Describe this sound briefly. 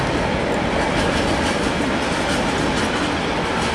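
Freight train of open-top goods wagons rolling past, with a steady rumble of wheels on rail and clacking as the wheels cross the rail joints.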